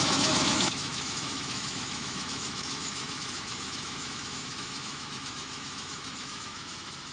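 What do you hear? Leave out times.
Tractor engine running steadily while pulling a round baler through the hay.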